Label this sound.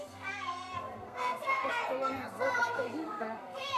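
children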